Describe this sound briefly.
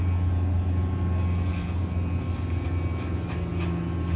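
Corded electric hair clippers buzzing steadily as they cut hair.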